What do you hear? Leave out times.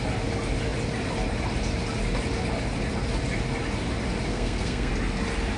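Steady bubbling and trickling of a home aquarium's air stone and water, with a faint steady hum underneath.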